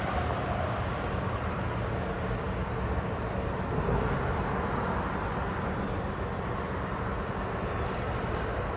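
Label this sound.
cricket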